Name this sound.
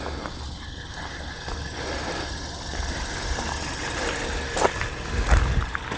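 footsteps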